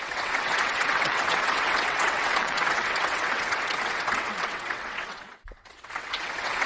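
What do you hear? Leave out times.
Crowd applauding, a dense wash of clapping.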